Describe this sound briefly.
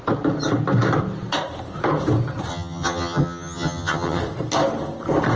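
Pliers and a screwdriver working at a washing machine's tub suspension rod, making irregular clicks, knocks and scraping of metal and plastic as the rod is worked loose.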